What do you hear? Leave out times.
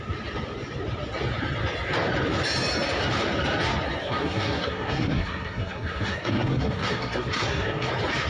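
Loaded goods train of covered freight wagons rolling past.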